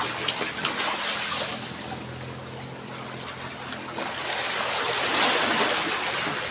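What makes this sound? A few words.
sea waves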